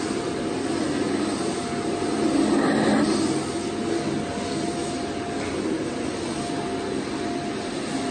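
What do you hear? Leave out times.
Canister vacuum cleaner running.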